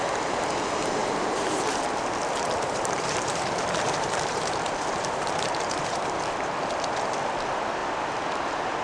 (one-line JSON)
{"title": "Nida, Lithuania, workshop leftovers", "date": "2018-06-21 18:25:00", "description": "stop tape in the wind", "latitude": "55.30", "longitude": "20.99", "altitude": "22", "timezone": "Europe/Vilnius"}